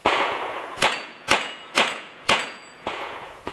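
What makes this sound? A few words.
gunshot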